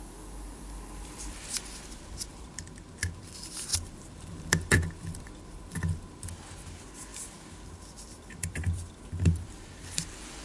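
Scattered light clicks and taps of the small steel parts of a watchmaker's jewelling tool, its anvil and pusher, being handled. The two loudest come about four and a half and nine and a half seconds in, each with a soft knock beneath.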